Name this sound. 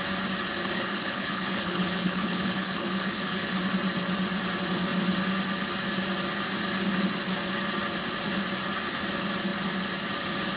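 lathe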